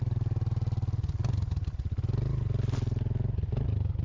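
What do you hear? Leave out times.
Habal-habal motorcycle taxi's engine running under way.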